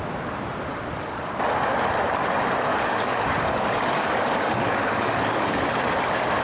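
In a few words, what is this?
harbour ambience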